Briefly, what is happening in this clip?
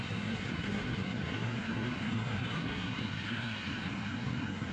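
Vintage FS type 45000 passenger carriages of a passing train rolling by at speed, a steady, loud noise of wheels on rails.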